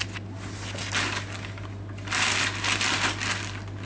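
Plastic bag wrapping crinkling against styrofoam packing and cardboard as a bread maker is lifted out of its box, with the loudest rustling between about two and three and a half seconds in.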